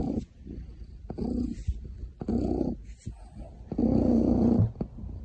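Domestic cat purring right at the microphone, the purr swelling and fading in waves about every second and a half as it breathes in and out.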